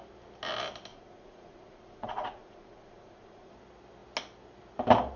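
Gold deco mesh being scrunched and fastened to a wreath-style rail by hand: a few short rustles and a sharp click, with a louder knock about four and a half seconds in.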